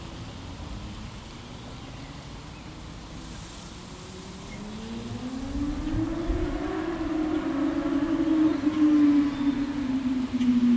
Recorded right next to the river between the railway and the road.
Recorded on a Zoom H2N
Ontario, Canada, 7 June 2020, ~11:00